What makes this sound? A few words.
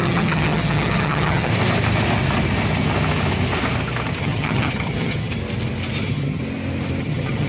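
ice cubes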